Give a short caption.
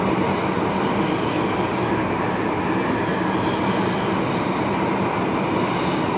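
Train running, heard from inside the driver's cab.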